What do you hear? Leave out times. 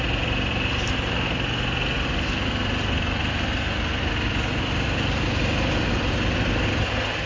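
A train running on the tracks.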